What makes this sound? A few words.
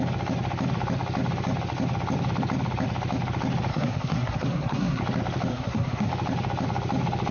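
motorcycle engine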